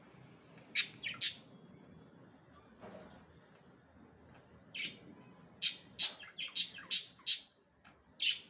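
Budgerigars chirping in short, sharp high-pitched calls: two about half a second in, then a quick run of about ten chirps from about four and a half seconds in until near the end.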